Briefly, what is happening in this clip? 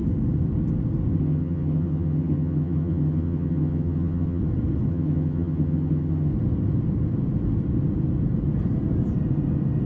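Steady cabin noise of a Boeing 737 MAX 8 climbing after takeoff, heard from a window seat over the wing: the dense low rumble of its CFM LEAP-1B engines and the airflow, with a faint steady hum.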